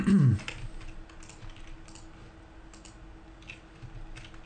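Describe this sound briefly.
Light, irregular clicks and taps of a computer keyboard and mouse, over a faint steady hum.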